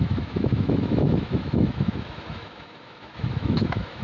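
Irregular low rustling and rubbing noises as a plastic tube of aloe vera gel is handled and squeezed over a bowl, easing off briefly about three seconds in.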